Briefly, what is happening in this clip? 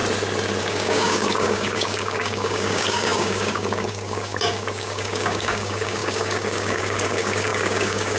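Beef pieces in oil sizzling and bubbling in a metal pot while being fried down for curry.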